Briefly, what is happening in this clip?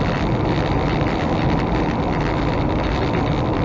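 Car driving at a steady speed on a sealed country road, heard from inside the cabin: an even, unbroken mix of engine and tyre noise.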